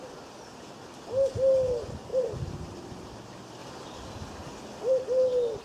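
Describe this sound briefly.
A pigeon cooing off-screen.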